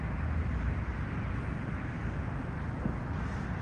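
Steady outdoor background noise: a low rumble with a hiss over it, typical of road traffic, with no single event standing out.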